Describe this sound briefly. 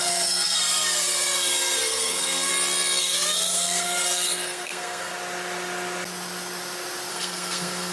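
Woodworking spindle moulders running and cutting wood: a steady motor whine whose pitch sags and recovers as the cutter bites into the board.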